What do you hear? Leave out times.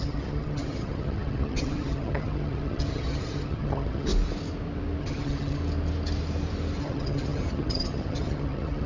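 Aerosol can of 2K clear coat.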